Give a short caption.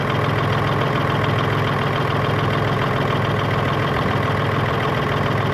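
Hino J08C six-cylinder diesel engine idling with an abnormal noise that the mechanic traces to the engine-driven air compressor, a compressor later found to have a faulty piston. The engine's pitch rises briefly a couple of times.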